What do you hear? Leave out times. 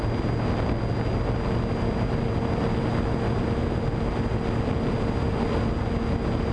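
Electric motor and propeller of a Multiplex Cularis model glider running at a steady speed with a high whine, heard over wind rushing past the onboard camera.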